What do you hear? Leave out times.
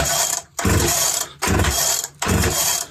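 Homelite Super XL-130 two-stroke chainsaw being pull-started with the ignition switched off.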